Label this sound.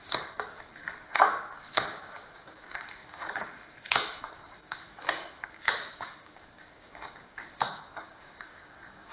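cards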